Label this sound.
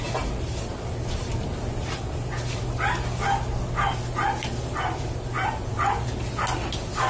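dog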